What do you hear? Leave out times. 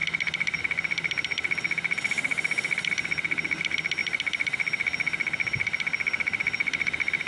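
Outdoor chorus of calling frogs.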